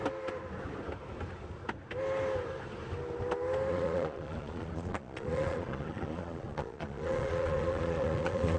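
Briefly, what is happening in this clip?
Narrow-gauge steam train running.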